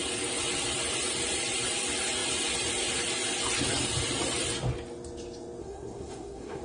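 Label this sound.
faucet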